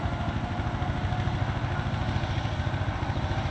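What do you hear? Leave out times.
A distant engine running steadily, its faint hum slowly rising in pitch.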